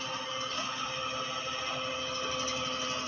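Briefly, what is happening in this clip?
Electric hand mixer running steadily at one speed, its wire beaters whipping egg whites in a stainless steel bowl, with scattered light clicks throughout.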